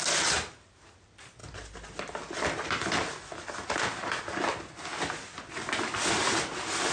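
Plastic courier mailer bag crinkling and rustling as it is pulled open and handled. There is a loud stretch at the start, a short lull, then uneven crinkling with one sharp crackle about four seconds in.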